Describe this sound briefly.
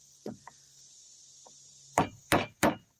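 Hammer driving 6d two-inch nails into a wooden ridge gusset on a roof truss.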